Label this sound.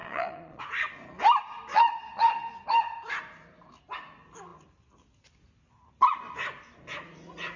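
dog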